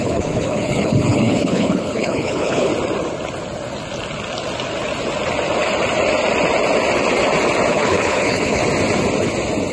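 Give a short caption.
Ocean surf breaking and washing onto a rocky cobble shore, the rush of water swelling and easing.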